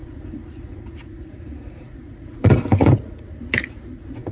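Weed-eater parts being handled: a quick cluster of loud knocks and clatter a little past halfway, then a single sharp click with a short ringing note and a few faint clicks. A steady low hum runs underneath.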